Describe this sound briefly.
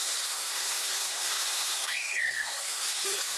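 Small waterfall pouring onto a person standing beneath it and splashing into the pool below, a steady rush of falling water.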